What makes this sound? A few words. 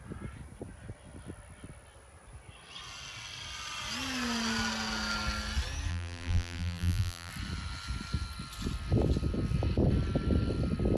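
RC airplane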